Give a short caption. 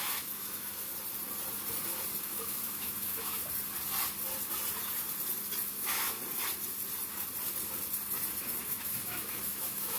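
Strong jet of water from a high-pressure hose spray nozzle hissing and spattering against a motorbike's wheel and bodywork.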